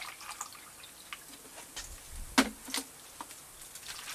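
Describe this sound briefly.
Wet seed-starting mix being stirred and scooped by hand in a plastic tub, with soft wet squishing and scattered light knocks of the scoop against the tub. The mix is being wetted just enough to hold together in a soil blocker.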